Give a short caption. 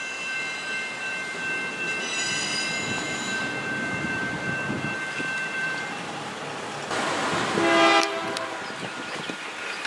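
Union Pacific freight locomotive's air horn sounding for a grade crossing.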